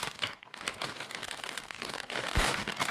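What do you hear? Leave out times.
Clear plastic packaging bag crinkling and rustling as it is handled and opened.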